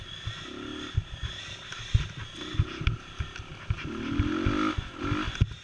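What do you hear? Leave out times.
Mini quad's small engine revving up and backing off over and over as it works along a rough woods trail.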